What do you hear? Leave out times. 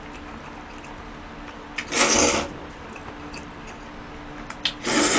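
Person slurping long cold noodles.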